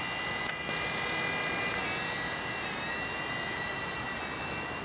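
The Topp Toys Gyro 1215 coaxial toy helicopter's small electric motors whine in flight over a steady hiss. The whine's pitch dips and shifts briefly about two and three seconds in.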